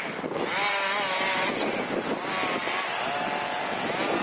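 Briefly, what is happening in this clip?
A small engine revving up and down in four long spells, rising and falling in pitch each time.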